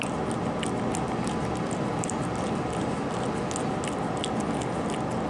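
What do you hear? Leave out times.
Tortoiseshell cat licking yogurt off a metal spoon, close up.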